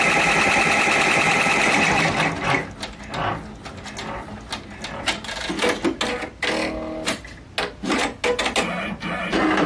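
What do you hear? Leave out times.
Multi-needle embroidery machine sewing a tack-down stitch.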